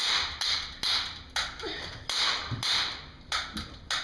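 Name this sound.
cap gun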